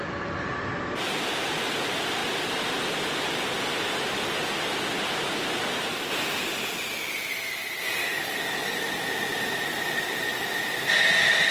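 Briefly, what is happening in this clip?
F-16 Fighting Falcon's jet engine running at idle: a steady high turbine whine over a rushing roar.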